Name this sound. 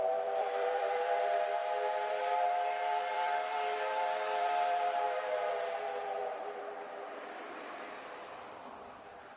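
steam locomotive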